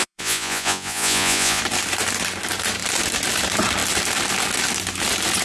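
Clear plastic packets of diamond-painting drills and a cellophane wrapper crinkling as they are handled, a continuous run of crackles that cuts out for an instant near the start.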